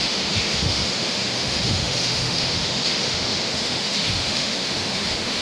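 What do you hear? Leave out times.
Rain falling steadily, an even hiss that neither swells nor fades.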